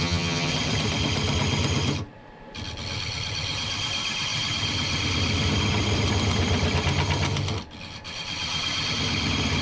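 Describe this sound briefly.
Hand-held metal-cutting bit turning down a cast iron tool-rest post on a woodturning lathe: a loud grinding cut with a high ringing tone and a fast low chatter from the out-of-round interrupted cut.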